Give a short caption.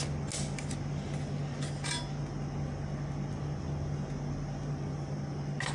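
Sharp plastic and metal clicks as a lock is released and the hard-drive carrier of a Dell OptiPlex 980 desktop is lifted out of its chassis.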